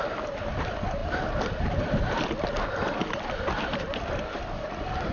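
Wind buffeting a camera microphone on a moving mountain bike, with a wavering hum and scattered knocks and rattles from riding over rough ground.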